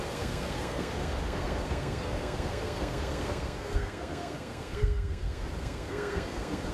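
Sea water rushing and breaking between two ships steaming close alongside, with wind buffeting the microphone as a low rumble and a gust about four and a half seconds in.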